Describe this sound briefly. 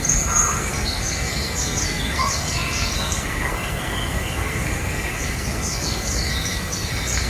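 Dawn chorus of small forest birds: rapid high chirps and trills from several birds throughout.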